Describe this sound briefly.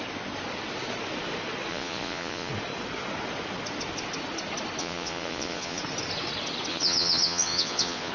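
Steady rush of a forest stream, with small songbirds chirping over it now and then.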